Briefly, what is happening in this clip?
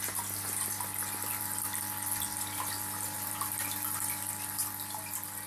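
Aquarium water bubbling and trickling with aeration, full of small ticks and splashes, over the steady low hum of the aquarium pump.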